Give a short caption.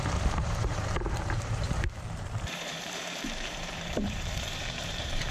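Vegetables sizzling in a cast iron cauldron over a wood-burning stove, with scattered clicks and clinks.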